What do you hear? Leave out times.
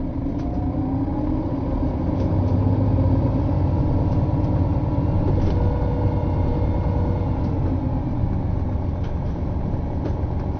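MAN Lion's City NÜ 273 city bus's diesel engine idling steadily at a standstill, with occasional sharp clicks over it.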